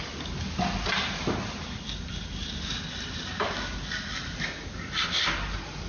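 Snap-off utility knife cutting vinyl wallpaper along the edge of a steel wallpaper spatula pressed against a molding, in short scraping strokes, the loudest a little past halfway.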